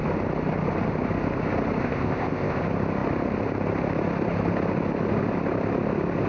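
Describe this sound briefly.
Ilyushin Il-14's Shvetsov ASh-82T fourteen-cylinder radial engine idling steadily while it warms up, its propeller turning.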